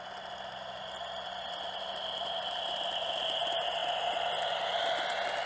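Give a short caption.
Simulated truck diesel engine from a DasMikro sound unit, played through the RC tractor-trailer's small onboard speaker, running with a fast pulsing beat that rises and falls in level.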